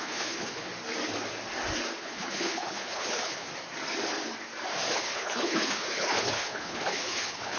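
Water sloshing and splashing around legs wading through a flooded mine level, surging about once a second with each stride.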